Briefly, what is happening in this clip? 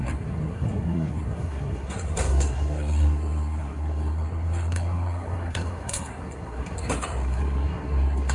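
Street traffic rumbling past.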